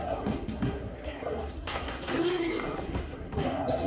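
A basketball being dribbled, bouncing repeatedly on a concrete court, with spectators' voices and chatter throughout.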